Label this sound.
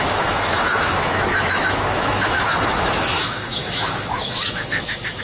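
frog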